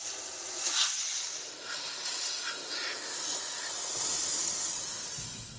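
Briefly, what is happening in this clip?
WD-40 aerosol can spraying through its thin straw nozzle.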